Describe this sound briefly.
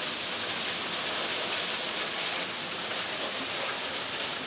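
Water-powered sawmill's frame saw cutting a log, its blade going up and down in a fast, even rhythm of strokes.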